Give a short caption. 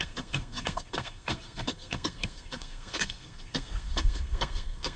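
Repeated sharp knocks and dull thuds of a wooden pole being jabbed and pounded into hard, dry, stony earth to work a post hole.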